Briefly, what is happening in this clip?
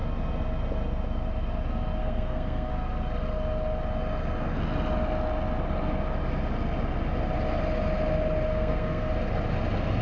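Diesel engine of a single-drum road roller running steadily as it compacts the gravel road base, with a steady whine over the engine rumble.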